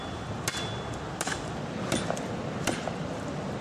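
Large knife blade chopping into the end of a green sapling, splitting it lengthwise into spear prongs. About six sharp strikes, roughly one every three-quarters of a second.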